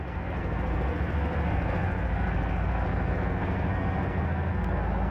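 Heavy engine idling close up: a steady low rumble that grows louder over the first second, then holds.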